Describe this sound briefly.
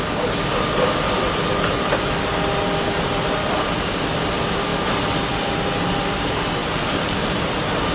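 Steady hum and hiss of factory-floor machinery, with a few light clicks and knocks scattered through it.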